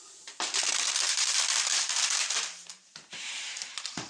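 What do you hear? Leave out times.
Pieces of a homemade Rube Goldberg chain reaction clattering: dominoes and a row of standing cases toppling one after another onto a hard floor. The sound comes as several bursts of rapid clicking clatter with short pauses between.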